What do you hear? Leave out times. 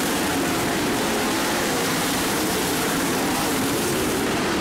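A pack of 360 sprint cars racing, their V8 engines very loud and continuous, the engine notes rising and falling as the cars come off and onto the throttle around the track.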